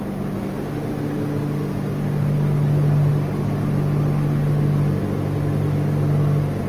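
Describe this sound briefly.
A steady low machine hum made of a few held pitches, swelling slightly a couple of times.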